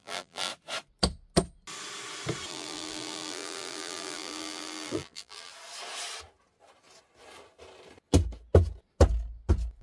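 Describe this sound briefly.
Work on EPS foam insulation board: rubbing and handling.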